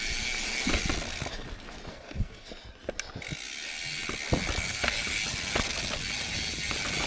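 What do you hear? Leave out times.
Mountain bike's rear freehub ticking in a fast buzz while it coasts, stopping in four short spells when the rider pedals. Under it, the bike knocks and rattles as it rolls over rocky dirt trail.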